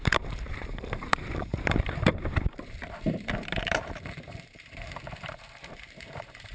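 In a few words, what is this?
water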